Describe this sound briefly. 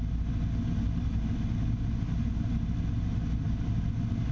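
Piper Warrior III's four-cylinder Lycoming O-320 engine and propeller running with a steady drone.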